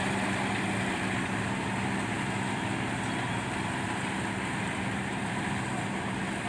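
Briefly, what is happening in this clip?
Combine harvester with a maize cutter header running steadily while harvesting maize: a continuous engine drone with a steady low hum under the noise of the cutting and threshing machinery, slowly getting a little quieter.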